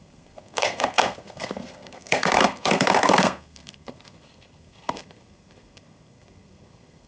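Cardboard biscuit box being torn open along its perforated top: a few quick sharp rips about half a second in, then a longer crackling tear, and a small tap near the end.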